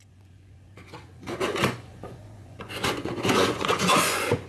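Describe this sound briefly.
Corrugated cardboard box being handled and opened by hand: its flaps rub and scrape in several rasping bursts.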